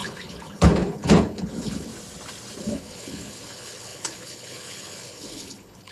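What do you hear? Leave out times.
Water handling at a kitchen sink while cooked soba noodles are rinsed and cooled. Scattered knocks and clatter of containers at the sink come throughout.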